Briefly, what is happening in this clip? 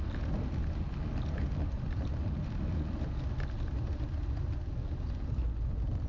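Steady wind rumble on the microphone of a moving bicycle, with tyre and road noise underneath.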